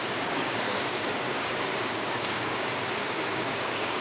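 Steady rush of water flowing over the rocks of a mountain stream below a waterfall.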